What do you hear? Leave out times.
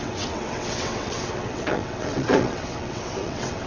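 A few light knocks and clicks of copper pipe and fitting being handled as a 45-degree copper elbow is worked onto a shower riser pipe.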